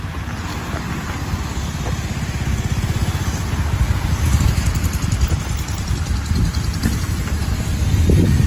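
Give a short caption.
Road traffic.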